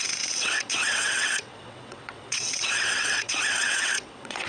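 Autofocus motor in the lens of a Nikon D3100 whirring as it hunts for focus. There are two runs of about a second and a half each, with a short pause between them and a few light clicks.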